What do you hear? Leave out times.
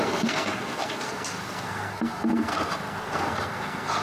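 Honeybees buzzing steadily around an open hive while a wooden board cover is laid on it.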